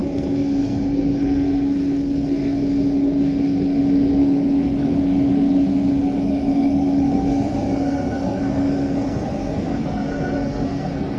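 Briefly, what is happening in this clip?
Trenitalia double-deck electric regional train running past along the platform.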